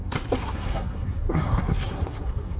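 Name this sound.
water splashing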